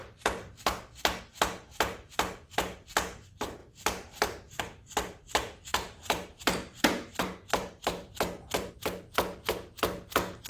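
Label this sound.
hammer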